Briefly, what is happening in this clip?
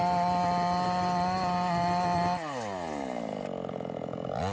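Two-stroke petrol chainsaw cutting into a block of wood.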